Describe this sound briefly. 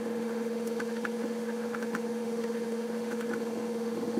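A steady, low two-tone hum, with faint scattered clicks of a screwdriver turning out the faceplate screws of a Garmin GNS480 avionics unit.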